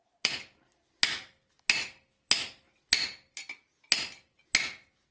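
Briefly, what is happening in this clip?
Hand hammer striking a punch held on a red-hot steel bar on the anvil.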